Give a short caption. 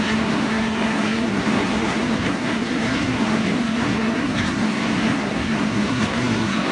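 Automatic horizontal hydraulic baler running: a steady, loud machine noise from its hydraulic power unit and press.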